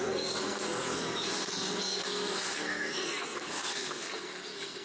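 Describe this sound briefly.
Small clicks and rustles of hands rigging a soft insect lure onto a hook, with a few short bird chirps.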